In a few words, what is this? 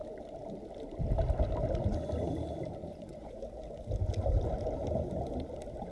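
water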